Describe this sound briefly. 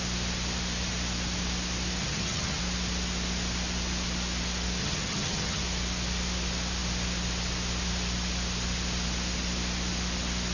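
Steady hiss with a low electrical hum and nothing else: the noise of a blank audio track, since the original recording has no sound.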